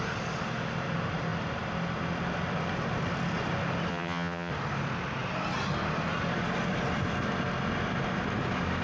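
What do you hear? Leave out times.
SYM Jet SR scooter's single-cylinder engine running steadily while riding in traffic, heard from the scooter's front shield along with road and wind noise and other passing vehicles.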